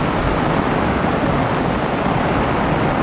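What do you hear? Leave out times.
Heavy tropical rain pouring steadily, a loud, even hiss of dense rainfall.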